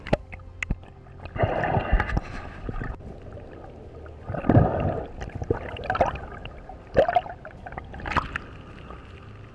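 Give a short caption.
Water heard underwater: gurgling and bubbling in irregular surges, with scattered sharp clicks and knocks as the speared fish is handled.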